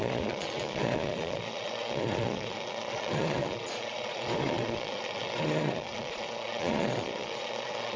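Drain-cleaning machine running in a grease-clogged kitchen drain stack, a steady mechanical noise that swells and fades about every second and a bit.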